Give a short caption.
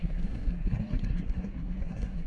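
Gravity-powered luge cart rolling fast downhill, its wheels making a steady low rumble on the paved track.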